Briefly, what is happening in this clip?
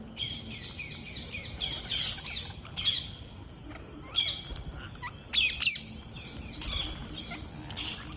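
A flock of rose-ringed parakeets squawking.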